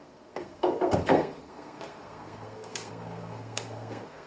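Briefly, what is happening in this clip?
Claw hammer striking a wide chisel and the wooden stop bead of an old double-hung window, prying the bead loose and backing its nails out. Several bursts of quick hammer blows come in turn with quieter spells.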